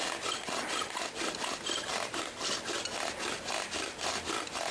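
Bow drill working: a binunga-wood spindle grinding in a binunga hearth board as the bow is sawn back and forth, a rhythmic rubbing at about three strokes a second, pressed down hard to heat the wood for an ember.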